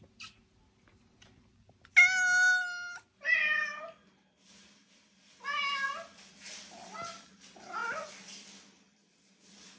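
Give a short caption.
Domestic cat meowing: a series of about eight separate meows.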